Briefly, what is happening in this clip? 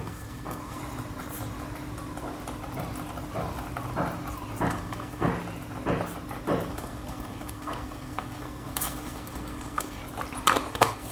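Wooden spatula stirring thick spinach gravy in a stainless-steel kadhai.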